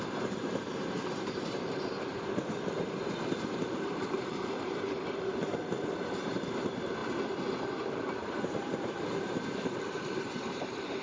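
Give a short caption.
Passenger coaches of a departing train rolling past at speed, their wheels clattering on the rails.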